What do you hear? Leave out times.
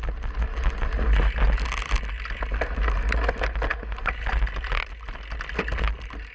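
Cyclocross bike ridden over a bumpy grass course, heard from a handlebar-mounted camera: the bike rattles and clatters over the ground.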